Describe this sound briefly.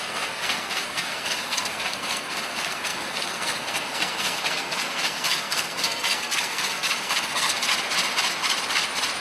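Victorian Railways R class 4-6-4 steam locomotive R761 running in reverse at speed, its exhaust beating in a fast, steady rhythm over a continuous hiss of steam.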